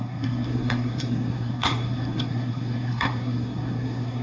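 A steady electrical hum switches on about half a second in, with a few sharp clicks and taps over it, the loudest just under two seconds in.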